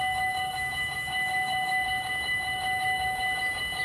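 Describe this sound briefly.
Dutch level-crossing warning bell ringing in a fast, steady, even rhythm while the barriers are down and the red lights flash, signalling that a train is approaching.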